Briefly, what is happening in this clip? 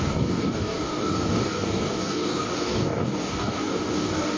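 Mumbai suburban local train running, heard from inside the carriage at its open doorway: a steady rumble of wheels on track with a faint steady whine running through it.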